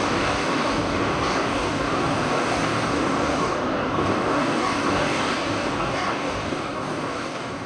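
Steady industrial rushing noise of a steel mill's billet reheating furnace, with a faint steady tone running through it, easing slightly near the end.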